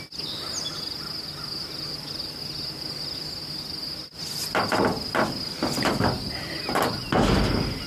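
Steady high chirring of insects. In the second half comes a run of irregular knocks and rustles, the loudest and longest near the end.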